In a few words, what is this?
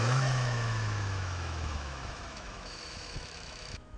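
car engine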